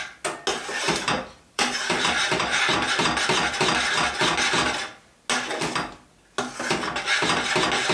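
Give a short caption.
A metal spoon stirring thick milk pudding in a stainless steel saucepan, scraping rapidly against the pan's bottom and sides.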